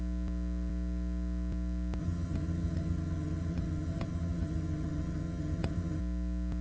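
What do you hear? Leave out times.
Steady electrical mains hum, low and buzzy with a ladder of overtones, with faint scattered ticks; no sound from the field comes through.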